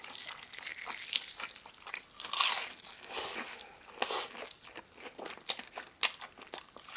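Close-up mouth sounds of biting into and chewing a crispy, deep-fried breaded katsu cutlet filled with mozzarella, with repeated crunches of the breaded crust.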